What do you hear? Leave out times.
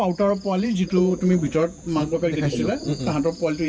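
Many domestic pigeons cooing at once, their coos overlapping, over a steady high trill of crickets.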